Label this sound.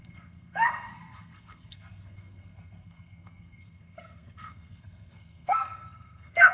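dog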